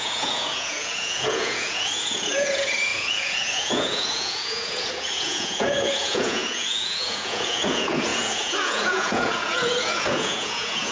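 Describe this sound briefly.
Several small electric radio-controlled cars racing together, their motors whining up and down in pitch as they speed up and slow down, with occasional short knocks.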